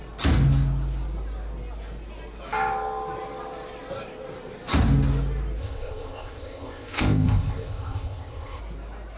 白沙屯拱天宮, Tongxiao Township - Inside the temple
Inside the temple
9 March 2017, 10:26